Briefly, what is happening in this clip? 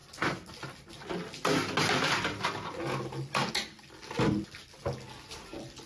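Scattered metallic clicks, clanks and rattles of tools and motorcycle body parts as a Bajaj Pulsar's seat and fuel tank are unbolted and taken off.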